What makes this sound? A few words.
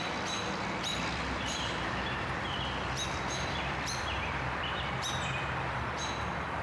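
bird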